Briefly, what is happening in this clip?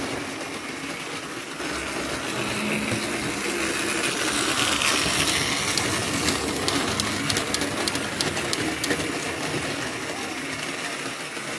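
Model train running on metal track: a steady whir of the small electric motor with the rattle of wheels on the rails, swelling louder and fading as the train comes and goes.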